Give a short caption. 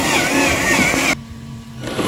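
Homemade 1/8-scale RC truck's motor and drivetrain whirring as it drives, with a warbling whine over a low hum.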